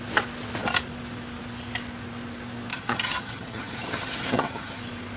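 Camera crane sections being pulled out of a cloth bag and set down on pavement: a few scattered clinks and knocks of the tubes, with some rustling of the bag.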